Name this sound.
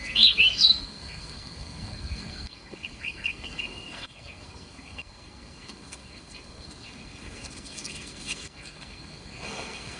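bird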